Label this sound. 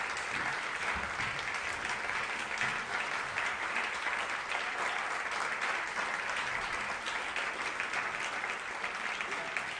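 applause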